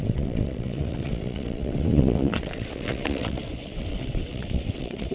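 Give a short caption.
Wind buffeting the camera microphone while riding a snowboard downhill, with the board's edge scraping over snow in repeated surges as it turns.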